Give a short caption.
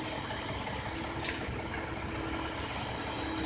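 Diesel engine of a Kobelco 135SR excavator running steadily under load as it digs fill dirt and swings a full bucket, with a low rumble and a hum that rises and falls in level.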